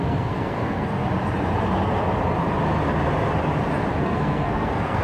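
Steady low background rumble with a faint hum, without breaks or sudden sounds.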